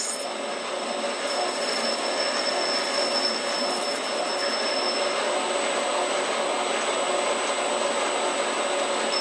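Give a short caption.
Metal lathe turning a brass workpiece while a cutting tool feeds into it: a steady, noisy cutting sound with a high squealing whine on top.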